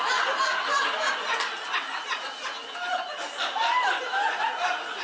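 Audience laughing and chuckling.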